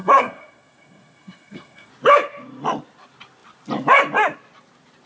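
Dogs barking while play-fighting: short, loud barks a second or two apart, with two in quick succession about four seconds in.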